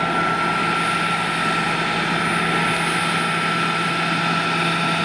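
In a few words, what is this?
model helicopter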